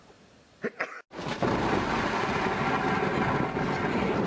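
Close thunder during a night thunderstorm: a short crack about half a second in, then loud, continuous rumbling. The recording cuts out for an instant as the thunder breaks.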